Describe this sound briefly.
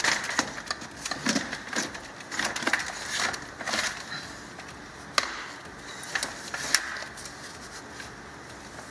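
Plastic radiator fan shroud of a Porsche Cayenne being pulled up out of the engine bay by hand.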